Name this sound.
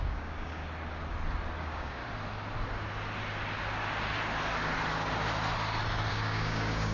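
engine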